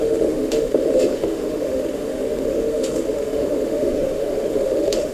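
Amateur radio receiver audio on 40-metre CW through a narrow filter: steady, band-limited static hiss with a weak Morse code signal barely above the noise. A few faint clicks sound in between.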